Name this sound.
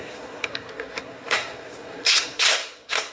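tool handling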